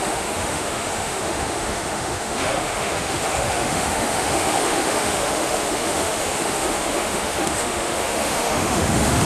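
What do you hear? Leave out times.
Ocean surf.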